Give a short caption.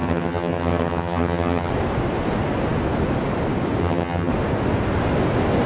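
Surf breaking and washing up a sandy beach, a steady rushing wash of waves.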